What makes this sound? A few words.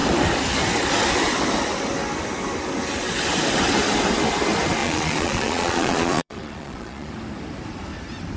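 surf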